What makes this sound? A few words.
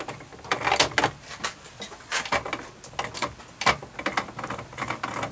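drill press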